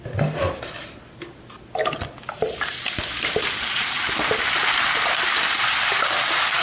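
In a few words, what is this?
fizzing liquid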